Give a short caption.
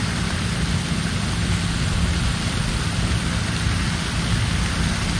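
Steady outdoor wind noise: a constant low rumble of wind on the microphone with a soft hiss over it.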